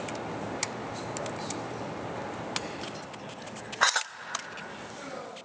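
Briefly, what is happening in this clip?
Sharp metallic clicks and clacks from a GAU-21 .50 caliber machine gun's springs, bolt and top-cover parts being handled during a function check. There are light scattered ticks.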